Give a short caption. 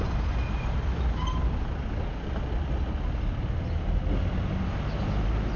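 Steady road and engine rumble from a moving vehicle.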